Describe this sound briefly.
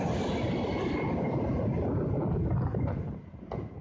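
Boeing 747-400's four jet engines passing low overhead on landing approach.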